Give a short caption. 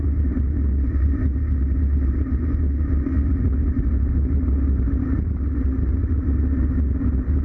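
Steady, loud wind roar and low rumble on a bicycle-mounted camera's microphone during a fast road-bike descent, mixed with road noise from the tyres on asphalt.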